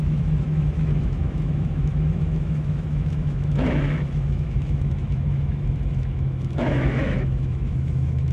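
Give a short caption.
Car cabin noise from a moving car on a wet road: a steady low engine and road hum.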